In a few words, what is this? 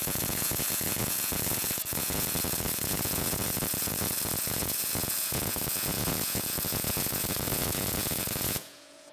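welding arc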